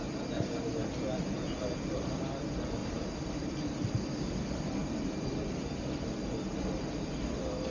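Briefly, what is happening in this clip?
Steady rumble of a parked airliner's running machinery at the cabin door, with a faint high whine held through it and brief murmurs of voices.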